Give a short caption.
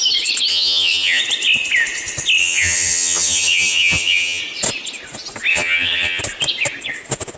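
Birds chirping and twittering in rapid high trills that come and go in spells, over scattered clicks and knocks.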